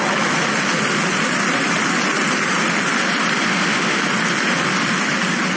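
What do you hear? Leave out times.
Arena crowd applauding, an even, steady clapping that slowly dies down.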